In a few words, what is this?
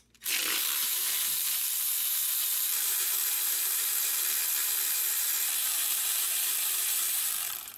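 electric ratchet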